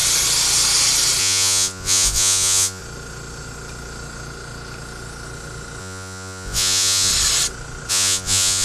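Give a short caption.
Compressed air hissing through the jets and passages of a 1976 Chevy Blazer's carburetor, blowing out gunk, in repeated blasts.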